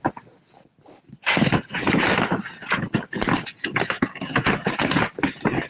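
Sheet of paper rustling and crinkling close to the microphone as a handmade letter is handled, with a brief pause about half a second in.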